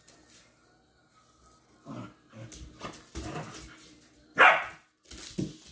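A dog barking, several short barks with the loudest just before four and a half seconds in.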